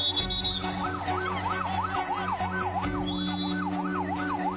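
Emergency-vehicle siren on a fast yelp. About a second in, its pitch settles into sweeping up and down about three times a second.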